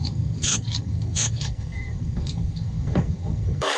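Aerosol can of etch primer being shaken: its mixing ball rattles in short, sharp clicks, about two or three a second, over a low rumble of wind. The sound changes abruptly just before the end.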